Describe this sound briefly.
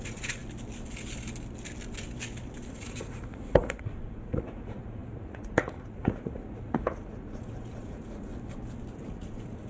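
Kitchen handling noise at a foil-lined baking pan.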